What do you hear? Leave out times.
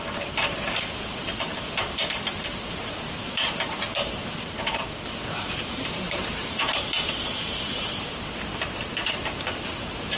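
Irregular metal clicks and clinks as ring-topped locking pins are pushed through a handle bracket and snapped into place.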